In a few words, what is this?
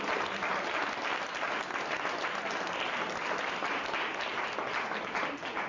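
applause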